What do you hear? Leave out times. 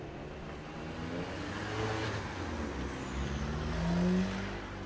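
Volkswagen Scirocco cars accelerating away one after another, the engine note rising in pitch several times as each pulls away. There are abrupt breaks where one car's sound gives way to the next.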